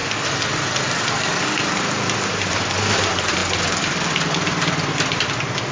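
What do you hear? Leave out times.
Street traffic noise.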